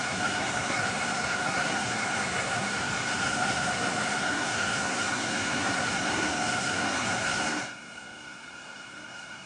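Steady industrial machinery noise: a loud, even rush with a steady whine running through it. About seven and a half seconds in it drops abruptly to a quieter, steady hum.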